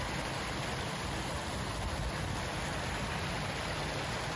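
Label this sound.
running water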